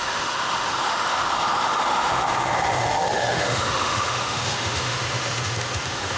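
HO-scale model passenger train running past close by: wheels rolling on the track, with the sound-equipped locomotive's decoder playing a diesel engine sound. The sound swells to its loudest about three seconds in as the locomotive goes by, then fades.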